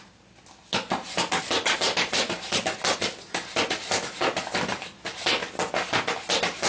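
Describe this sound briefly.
Tarot deck being shuffled by hand.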